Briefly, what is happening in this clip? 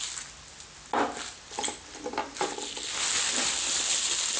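Plastic bubble wrap and packaging film crinkling as it is pulled off the parts of a faucet water filter.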